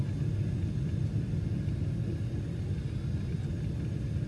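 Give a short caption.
Steady low rumble of an airliner's jet engines and rushing air, heard inside the passenger cabin as the plane descends on approach, with a faint steady hum above it.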